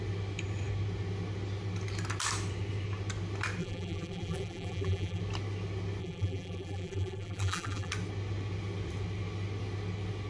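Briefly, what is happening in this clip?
Small clicks of the combination dials on a key safe lockbox being rolled.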